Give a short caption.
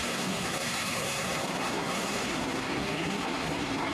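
A JR Freight container train, hauled by an EF210 electric locomotive, rolling very slowly past.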